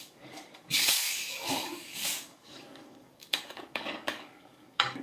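A plastic bottle of sparkling water being twisted open. About half a second in, the escaping carbonation gives a sudden sharp hiss that fades over a second or so, followed by a few sharp clicks.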